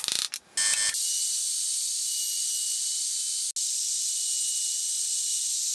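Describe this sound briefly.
Woodworking shop sounds in quick cuts: clicks and knocks of wooden strips being handled and a bar clamp being tightened.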